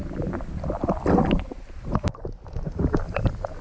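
Water sloshing and gurgling around an action camera held under the lake surface, muffled, with many irregular knocks and clicks.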